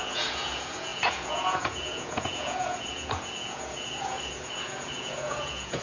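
Cricket chirping in steady, evenly spaced pulses throughout, with a few sharp clicks from small parts and wires being handled on a wooden workbench in the first half.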